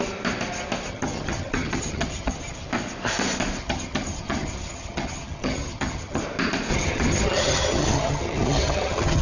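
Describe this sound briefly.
Handwriting with a stylus on an interactive board.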